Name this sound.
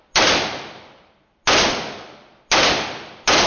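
rifle gunshot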